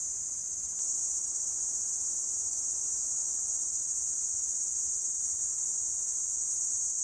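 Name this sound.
insects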